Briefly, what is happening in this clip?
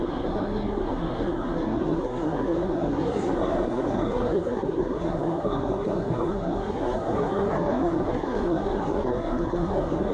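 Buenos Aires Subte Line C subway train running through the tunnel, heard from inside the passenger car as a loud, steady rumble of wheels and running gear.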